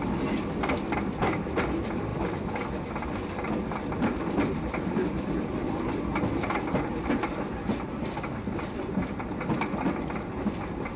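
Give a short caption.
2 ft narrow-gauge steam train running, its wheels clacking over the rail joints.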